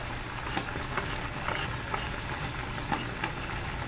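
Pork chops and onions simmering in a pan of soy-based sauce, a faint steady bubbling and sizzling. Scattered light ticks and scrapes come from a wooden spatula stirring in the pan.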